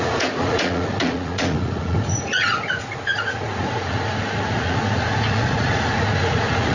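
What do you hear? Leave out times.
Metal lathe running with a truck drive shaft's universal-joint yoke spinning in its chuck: a steady mechanical hum.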